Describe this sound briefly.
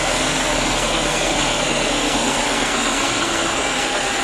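Band sawmill machinery running with a loud, steady mechanical noise.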